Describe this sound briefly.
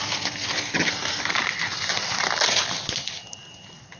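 Crinkling, rustling handling noise from things being moved about at the back of a car.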